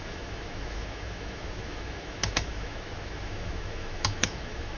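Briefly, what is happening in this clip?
Sharp clicks of a computer mouse and keyboard, scattered singly and in quick pairs, over a low steady hum.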